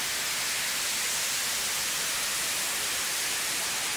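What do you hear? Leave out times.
A FlowRider surf simulator's pumped sheet of water rushing steadily up its ramp, a loud, unbroken rush of water.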